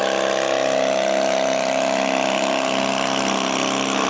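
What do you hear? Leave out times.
A garden tractor's engine running hard and steady under load while it pulls a weight-transfer sled in a tractor pull.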